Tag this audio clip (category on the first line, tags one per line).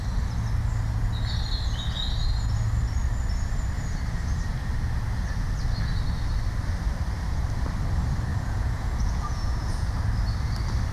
Soundscapes > Nature
alice-holt-forest
meadow
natural-soundscape
nature
phenological-recording
raspberry-pi